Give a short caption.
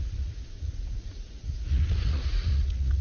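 Wind buffeting the microphone as an unsteady low rumble, with small birds chirping faintly here and there.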